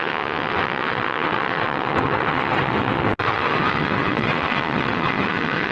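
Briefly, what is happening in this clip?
Fixed-wing aircraft engines running loud, a dense rushing noise.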